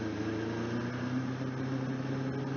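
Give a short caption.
Sport motorcycle engine heard from a camera mounted on the bike, pulling away and running at low speed.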